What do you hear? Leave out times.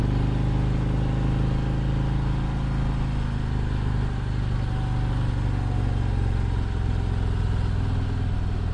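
Harley-Davidson Road Glide's V-twin engine running under way on the road.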